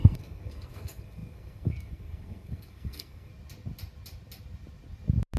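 Lathe running with a steady whine and hum as it turns a car flywheel, cutting off under half a second in. Then light metal clicks and low knocks as a clutch pressure plate is handled and seated against the flywheel.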